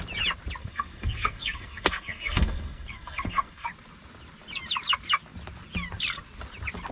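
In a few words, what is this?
chicken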